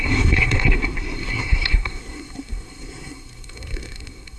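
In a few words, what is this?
fishing reel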